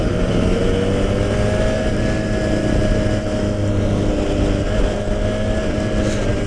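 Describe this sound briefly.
Benelli 302R's parallel-twin engine running on the move.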